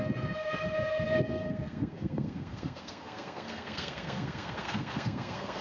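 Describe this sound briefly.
Steam train hauled by the Bulleid Battle of Britain class light Pacific 34067 Tangmere passing at speed.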